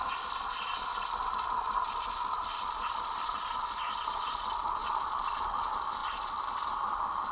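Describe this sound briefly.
Gaggia Babila steam wand steaming milk in a stainless steel frothing pitcher, its tip in the milk: a steady hiss.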